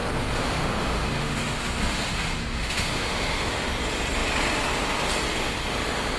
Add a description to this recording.
Construction noise, The traffic sounds, Binaural recordings, Zoom H4n+ Soundman OKM II